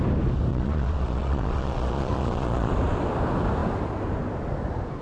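Surf washing up the beach, swelling about halfway through and easing toward the end, with wind buffeting the microphone.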